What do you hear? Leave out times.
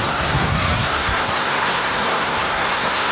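Steady outdoor background noise, an even rushing hiss.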